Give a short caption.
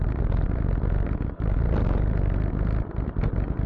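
Wind buffeting the microphone of an action camera on a bicycle speeding downhill.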